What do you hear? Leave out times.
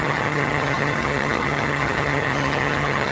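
IMA BL-1340 tool room lathe running steadily with its longitudinal power feed engaged, the carriage travelling along the bed.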